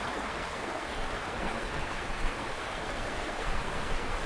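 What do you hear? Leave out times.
Water of the Guadalupe River rushing over shallow rocky rapids, a steady hiss, with a low rumble that swells now and then.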